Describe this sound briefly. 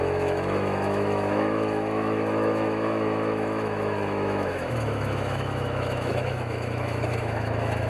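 Engine of a Polaris side-by-side running under way, its note rising and falling with the throttle.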